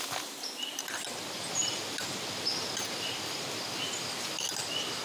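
Metal spoon clinking against a ceramic mug of cut fruit, a few sharp clicks, the last two close together near the end. Short high chirps repeat in the background over a steady outdoor hiss.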